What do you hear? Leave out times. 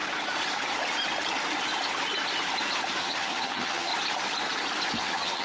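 Shallow stream running steadily over rocks, with a few brief sharp knocks and splashes as someone wades and moves wooden poles.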